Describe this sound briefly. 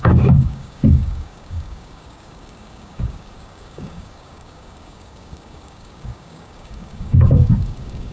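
Dull wooden knocks and thumps as the wooden peg rack is handled.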